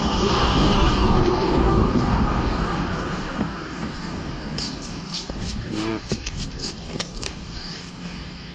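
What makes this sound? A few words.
car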